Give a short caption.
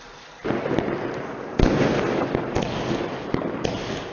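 Fireworks going off.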